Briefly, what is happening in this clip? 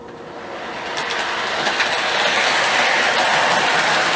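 MTH Rail King die-cast 4-8-4 Northern O-gauge model steam locomotive running on its track.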